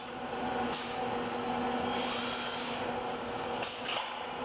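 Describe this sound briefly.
Motoman SDA10 dual-arm industrial robot running as its arms move: a steady mechanical whir and hum, with a few faint clicks.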